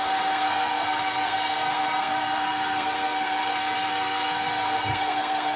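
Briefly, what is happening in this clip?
Metal lathe with a drill in its spindle.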